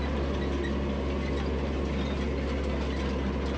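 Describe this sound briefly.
Yanmar tractor's diesel engine running steadily while towing an antique side-delivery hay rake, with the rake's reel and tines clattering and rattling behind.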